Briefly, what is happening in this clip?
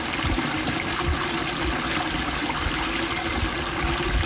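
Steady sound of running water.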